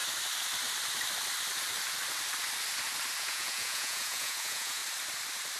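Waterfall, water cascading down a rock face: a steady rush of falling water, easing slightly near the end.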